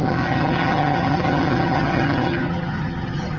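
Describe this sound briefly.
Diesel locomotives on a BNSF freight train running with a heavy low rumble.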